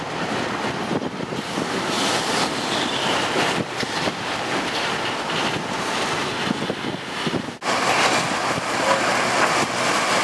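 Triple Crown RoadRailer intermodal train rolling past: a steady rush of wheel and rail noise. It briefly cuts out about two-thirds of the way through, then comes back louder and closer.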